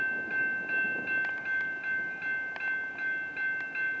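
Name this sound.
crossing bell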